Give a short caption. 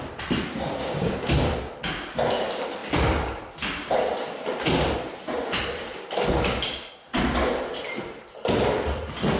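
Drywall taping on stilts.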